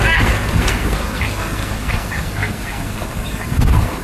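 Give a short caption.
A horse's hooves on arena sand.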